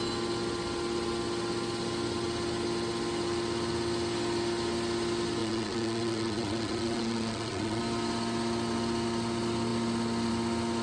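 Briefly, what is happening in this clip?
Hydraulic power unit of a scrap metal baler running steadily with no load: the electric motor and hydraulic pump give a constant hum with several steady tones, and nothing changes.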